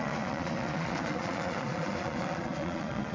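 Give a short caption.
Jet airliner's engines flying over: a steady loud rush with a high whine that slowly falls in pitch.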